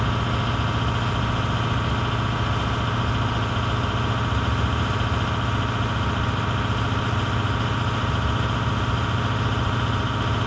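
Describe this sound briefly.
A 2010 IC CE200 school bus's MaxxForce 7 V8 turbo-diesel engine idling steadily at high idle, with no revving.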